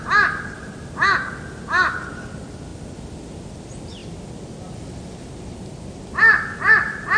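A bird calling: five short, arched calls in quick succession, then after a pause of about four seconds, three more near the end.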